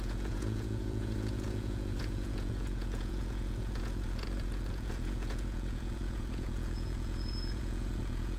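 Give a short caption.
Kawasaki ZRX1100's inline-four engine running steadily at low revs as the motorcycle rides slowly up a steep road.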